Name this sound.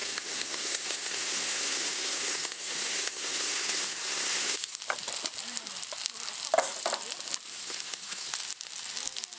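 frying food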